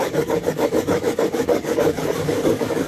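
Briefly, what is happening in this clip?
Coconut being grated by hand on a grater board: quick, continuous rasping strokes.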